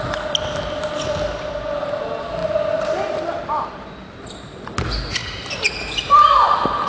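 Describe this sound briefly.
Table tennis ball clicking off rackets and the table in fast doubles rallies, with several points played.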